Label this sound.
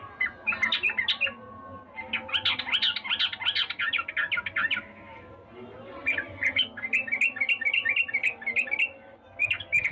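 bulbul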